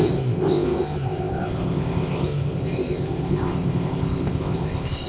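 Kawasaki Z900's inline-four engine blipped at low revs, its pitch rising and falling several times, then running steadily as the motorcycle rolls slowly.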